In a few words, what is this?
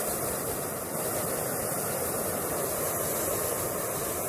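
balloon burner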